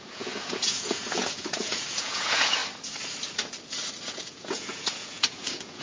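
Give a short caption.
Crackling, popping and rustling at the open door of a small wood-burning tent stove as a stick is poked into the firebox.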